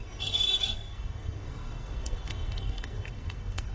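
Steady low street-traffic rumble with a short, high-pitched horn toot about half a second in, then light scattered clicks.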